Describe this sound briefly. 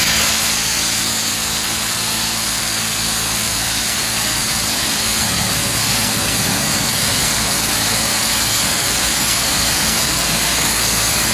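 Superior Sidetrac 700 touch-free car wash spraying water, a steady hiss of spray with a low hum underneath.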